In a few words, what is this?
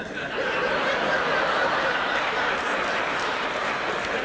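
crowd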